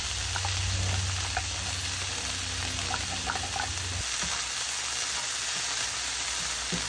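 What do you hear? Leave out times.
Canned tuna and diced onion sizzling in a frying pan, with a wooden spatula knocking and scraping now and then as the food is stirred.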